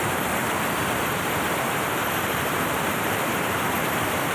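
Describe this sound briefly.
MAN B&W auxiliary generator diesel engine running steadily, heard as a dense, even wash of loud engine-room noise with no distinct beat.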